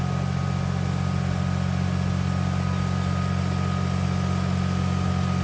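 Red Massey Ferguson tractor's diesel engine running steadily at low revs, with a constant even hiss over it.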